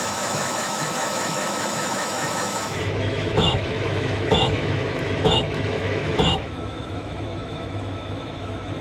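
Machine-shop sounds. First a metal lathe runs steadily while its tool cuts a steel gear blank. Then, from about three seconds in, a gear-shaping machine cuts the teeth with four sharp strokes about a second apart, and a quieter steady machinery hum follows.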